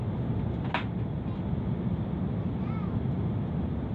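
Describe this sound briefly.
Steady low roar of airliner cabin noise in flight, heard from inside the cabin.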